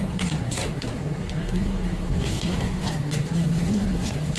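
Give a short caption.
A deck of tarot cards shuffled by hand.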